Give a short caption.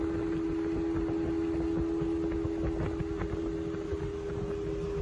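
Small speedboat under way, its outboard motor running at a steady pitch over the rush of water, with wind on the microphone.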